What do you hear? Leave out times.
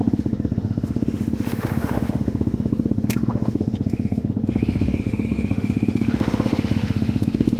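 A steady engine hum runs throughout, with a few sharp clicks from a spinning reel and rod being handled.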